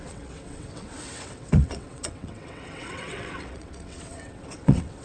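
Two dull knocks about three seconds apart, with a light click between, as the front steering knuckle and brake assembly are turned and handled by hand.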